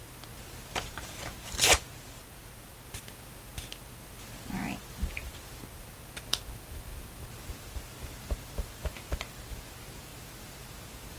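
A perfume sample atomizer gives one short spray onto a paper strip about one and a half seconds in, the loudest sound. Scattered light clicks and rustles of the small sample bottle and paper being handled follow.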